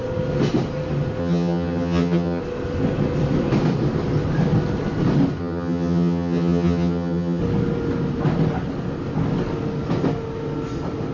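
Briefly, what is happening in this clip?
Running sound of a Nankai 6000 series resistance-controlled motor car at steady speed: its Mitsubishi traction motors give a steady hum over the rumble of the wheels.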